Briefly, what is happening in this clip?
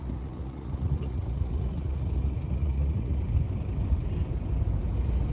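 City road traffic: a steady low rumble of cars passing on the road beside the pavement.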